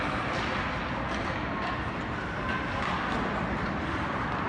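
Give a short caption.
Ice hockey play in an arena: a steady rush of skates on the ice with scattered sharp clacks of sticks and puck.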